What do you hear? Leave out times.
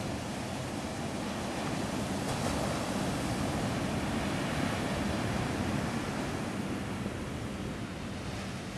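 Surf breaking and washing up a sandy beach, the noise swelling and easing in slow surges as each wave comes in, with wind noise on the microphone.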